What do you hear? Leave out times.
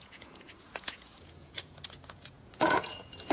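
Small metal carburetor parts and tools clicking and clinking on a workbench as a small-engine carburetor is taken apart.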